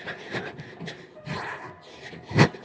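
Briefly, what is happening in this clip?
A woman breathing hard mid-exercise, with soft thumps of bare feet landing on a rug as she jumps them in and out from a plank.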